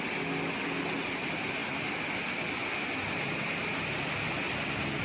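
Rushing water of a waterfall and fast river pouring over rocks: a steady, even roar of water noise.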